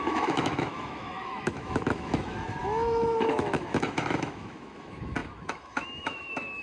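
Fireworks going off in rapid bangs and crackles, a dense run of reports with people's voices over them.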